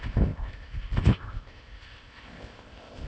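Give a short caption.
Wind rushing over a helmet-mounted action camera's microphone while skiing down a groomed run.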